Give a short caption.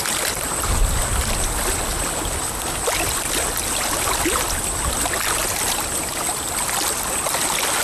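Lake water splashing and trickling around a small wooden boat as it is poled through shallow water, with scattered irregular drips and knocks and a thin, steady high tone.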